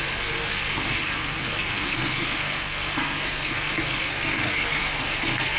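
Milk pouring in a steady stream from a plastic pouch into a steel pot partly full of milk, a continuous splashing of liquid into liquid.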